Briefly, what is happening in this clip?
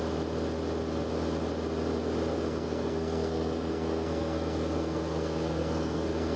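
Cessna 172's piston engine and propeller droning steadily in cruise, heard inside the cabin: a loud, unchanging hum with several steady tones.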